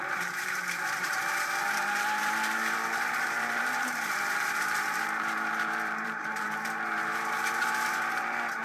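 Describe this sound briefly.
Renault Clio Ragnotti rally car's four-cylinder engine heard from inside the cabin, pulling hard at high revs at stage speed.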